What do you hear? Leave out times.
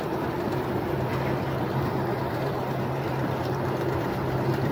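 Log sorting line's chain conveyor running.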